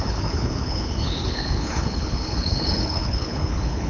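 Passenger express train rolling out of a station at low speed, heard from aboard beside the coach: a steady low rumble from the wheels and running gear, with thin high-pitched wheel squeals coming and going over it.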